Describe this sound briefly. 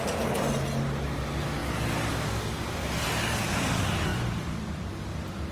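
Road traffic passing close by: motorcycles, a car and a truck.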